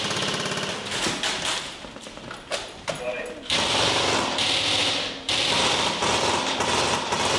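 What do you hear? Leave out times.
Airsoft electric guns firing in rapid full-auto bursts, strings of fast clicks broken by short pauses.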